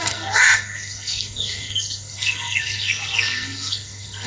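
Birds chirping and calling in waterside vegetation, many short high chirps throughout. There is one loud short call about half a second in, over a faint steady low hum.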